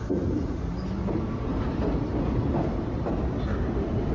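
New York City subway train on the IRT Lexington Avenue line running through the station, its wheels knocking over the rail joints in an uneven series of clacks. The rumble grows louder toward the end.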